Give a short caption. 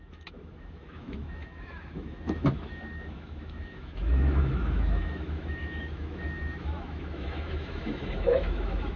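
Diesel garbage dump trucks running.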